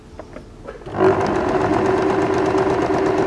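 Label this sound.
sewing machine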